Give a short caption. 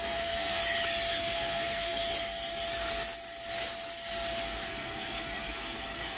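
Vacuum cleaner running with a steady whine while a detailing brush works dust out of a car's console tray.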